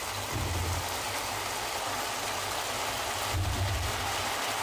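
Hot oil in a wok sizzling with a steady hiss as boiled rice is tipped in over sautéed garlic and spring onions, with a couple of dull low thumps.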